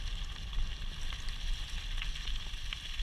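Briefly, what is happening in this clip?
Mountain bike tyres rolling and crunching downhill over a rough grass and gravel track, with a steady rumble from wind on the microphone.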